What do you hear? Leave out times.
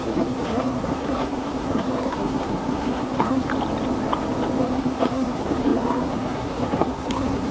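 A person eating by hand: quiet chewing and small scattered clicks of fingers at the plate, over a steady faint hum.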